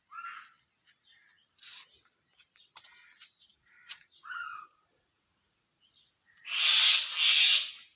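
Birds calling: a few short calls, then two loud, harsh calls close together about six and a half seconds in.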